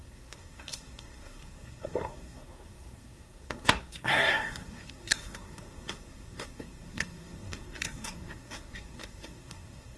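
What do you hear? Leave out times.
A person chewing food close to the microphone.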